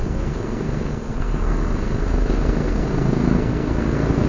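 Steady low rumble of road traffic mixed with wind buffeting the microphone, on a road busy with trucks.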